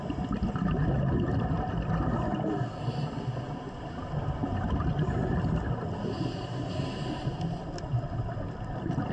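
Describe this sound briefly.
Scuba divers' regulator breathing and exhaled air bubbles, heard underwater through the camera housing.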